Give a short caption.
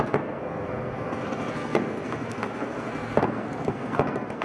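Rapid, continuous popping of several paintball markers firing, with voices shouting at times over the shots.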